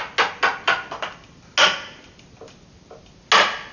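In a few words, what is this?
mallet and chisel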